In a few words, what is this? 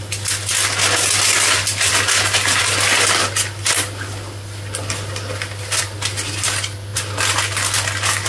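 parchment paper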